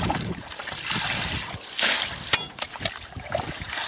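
Water splashing and trickling as crucian carp are scooped from a metal tub of rinse water and poured out, with a single sharp click about two and a half seconds in.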